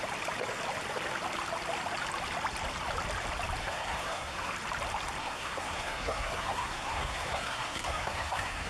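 Shallow river water running steadily over a gravel bed, a continuous even noise.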